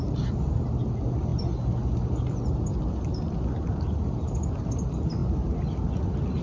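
Steady low outdoor rumble, with faint short high chirps from a small bird repeating about every second and a half.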